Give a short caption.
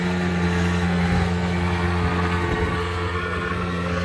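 Rice combine harvester engine running steadily at working speed: a constant low drone with a mechanical rattle over it.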